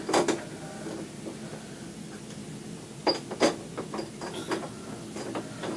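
Doorknob and latch of an interior door being worked, giving scattered sharp clicks and rattles, the loudest two close together about halfway through, as the stuck latch fails to release the door.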